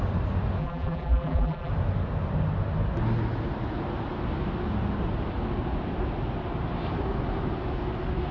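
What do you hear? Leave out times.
Steady rumble of highway traffic heard outdoors.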